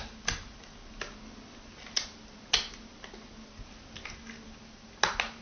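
Sticky pink body-lotion slime being folded and stirred with a silicone spatula in a glass dish, giving irregular sharp wet pops and clicks, roughly two a second.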